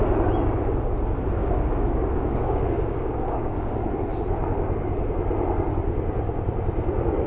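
A formation of helicopters, one a large tandem-rotor type, flying over: a steady rapid rotor chop with engine rumble, easing off slowly as they pass.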